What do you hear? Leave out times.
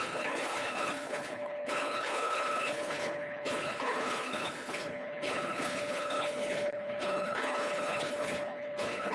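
Round hotel-soap pleat wrapping machine cycling.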